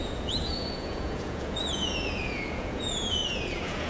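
Sheepdog handler's herding whistle commands: a quick rising note into a short held tone, then two long falling whistles, each under a second. These are signals directing the dog working the sheep.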